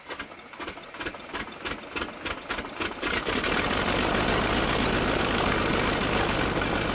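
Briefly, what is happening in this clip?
A piston engine starting: a run of separate firing pops that come faster and faster.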